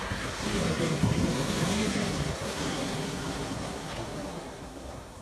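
Sea waves breaking and washing over a pebble beach, with wind buffeting the microphone. The surf swells about half a second in, then gradually fades as the wave draws back.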